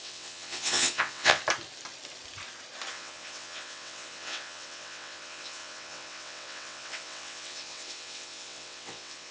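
Ground beef and pepper stir-fry sizzling faintly in a pan as it is stirred, with a cluster of loud utensil knocks against the pan about a half to one and a half seconds in and a few lighter taps after.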